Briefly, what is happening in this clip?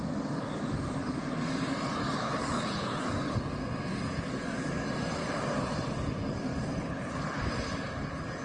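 Saab JAS 39 Gripen fighter's jet engine running at taxi power.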